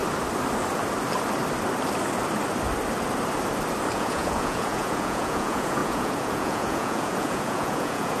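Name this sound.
river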